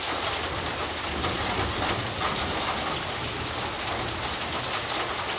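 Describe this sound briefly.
Heavy rain drumming on corrugated tin roofs: a dense, steady hiss packed with countless small drop strikes on the metal, swelling slightly now and then.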